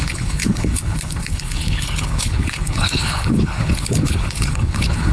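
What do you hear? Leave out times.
Close-up eating sounds: shellfish shells being cracked and pulled apart by hand, and the meat sucked and chewed, with many crisp clicks and wet crackles over a steady low rumble.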